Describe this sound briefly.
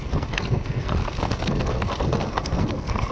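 Wind buffeting the action camera's microphone as a YT Capra mountain bike descends a dirt and leaf-strewn forest trail, with steady tyre roar and a constant rattle and clatter of the bike over roots and bumps.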